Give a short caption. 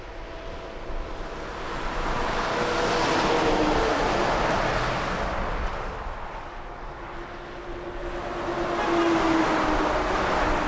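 Highway traffic: a run of cars and semi trucks going by one after another, each swelling and fading with a falling pitch as it passes.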